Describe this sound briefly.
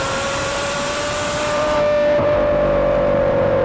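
Ferrari GTC4Lusso's V12 running through a Capristo aftermarket exhaust, heard from outside the moving car.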